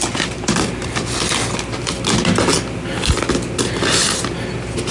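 Topps Heritage baseball cards being handled and flipped through by hand: faint, irregular clicks and soft slides of card against card, thinning out near the end.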